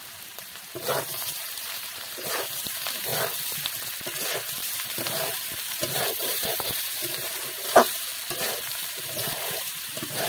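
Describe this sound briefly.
Green figs and potato pieces frying in spices in an aluminium kadai, stirred with a metal spatula: a steady sizzle with repeated scrapes and knocks of the spatula against the pan.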